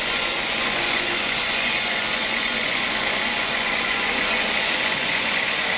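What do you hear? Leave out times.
Band sawmill running and ripping lengthwise through a large acacia hardwood log: a steady, loud mix of machine noise and blade hiss with a faint high whine.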